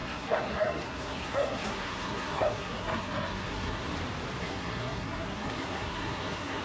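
A dog yapping about four times in quick succession in the first three seconds, over a steady hiss of wind and gently lapping sea water.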